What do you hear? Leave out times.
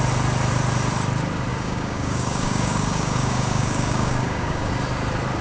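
City street road works: a steady low engine hum under a constant wash of traffic noise.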